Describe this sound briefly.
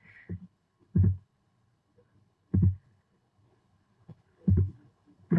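About eight short, sharp clicks at irregular intervals, typical of a computer mouse being clicked to advance presentation slides.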